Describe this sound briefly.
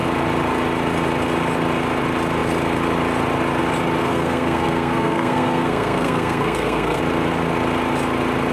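A U-Mount leaf blower on the front of a John Deere 1025R compact tractor, running at a steady speed along with the tractor's engine: a continuous, unchanging engine drone.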